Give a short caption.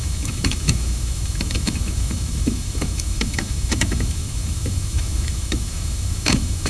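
A No. 2 Phillips screwdriver driving the mounting screws of an ATM card reader: faint, scattered clicks and scrapes of metal on metal.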